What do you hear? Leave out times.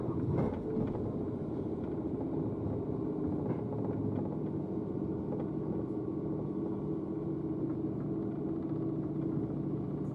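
103 series electric train running, heard from inside the passenger car.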